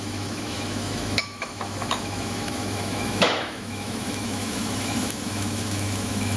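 Light clinks of a metal spoon and ceramic plates, with one sharp knock of crockery about three and a half seconds in, the loudest sound, over a steady low machine hum.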